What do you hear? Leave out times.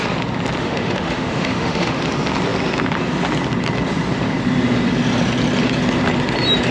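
A large delivery truck's engine running steadily nearby.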